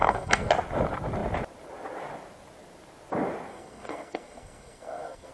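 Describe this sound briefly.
Movement through dense undergrowth.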